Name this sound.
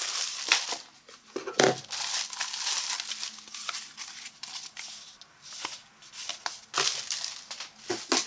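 plastic packaging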